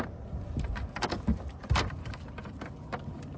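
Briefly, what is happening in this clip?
Scattered knocks, clicks and rattles of fish being picked out of a cast net on a boat's deck.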